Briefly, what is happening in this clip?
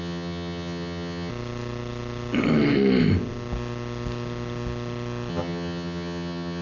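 Steady electrical mains hum in the sound system.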